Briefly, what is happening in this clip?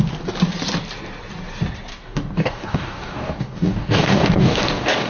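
A cardboard box torn open and hands rummaging through foam packing peanuts. A few light handling knocks come first.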